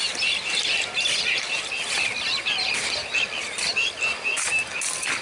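Small birds chirping faintly and repeatedly in short notes, with two sharp clicks near the end.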